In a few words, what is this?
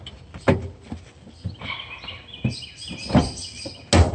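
knocks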